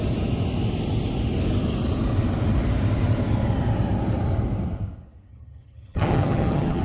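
Hot air balloon's propane burner firing: one long blast that tapers off about four and a half seconds in, a short lull, then a second blast starting abruptly about a second later.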